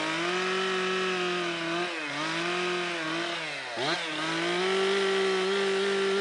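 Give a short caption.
Stihl two-stroke chainsaw carving into a wooden log.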